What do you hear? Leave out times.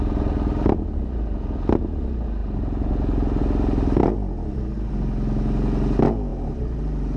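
BMW R1200GS Adventure's boxer twin through an SC Project GP exhaust, running under way with its pitch rising and falling through gear changes. Several sharp cracks break through it.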